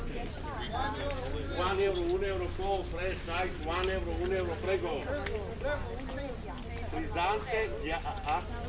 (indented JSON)
{
  "title": "Rione X Campitelli, Roma, Włochy - Water seller",
  "date": "2015-06-30 14:48:00",
  "description": "Men sells bottled mineral water to the people who go out of the Forum Romanum",
  "latitude": "41.89",
  "longitude": "12.49",
  "altitude": "34",
  "timezone": "Europe/Rome"
}